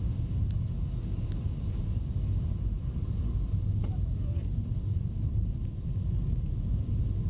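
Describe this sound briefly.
Steady low rumble of a car's engine and tyres while driving on a snowy road, heard from inside the cabin.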